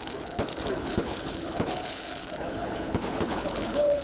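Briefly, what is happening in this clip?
Fireworks going off: a steady hiss and crackle of burning sparks.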